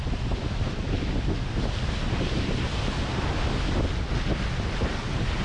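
Wind buffeting the microphone over the steady rush of seawater along a ship's bow.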